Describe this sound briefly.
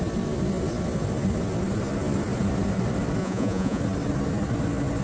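Remington portable forced-air heater running: a loud steady roar with a low hum.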